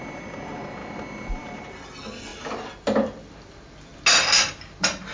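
Porcelain coffee cups and saucers clinking on a tray as they are handled: a few separate clinks, with the loudest clatter about four seconds in.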